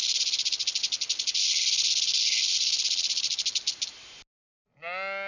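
A snake's dry rattling buzz, pulsing rapidly and evenly, which cuts off a little before the end. After a short pause, a sheep bleats once for about a second.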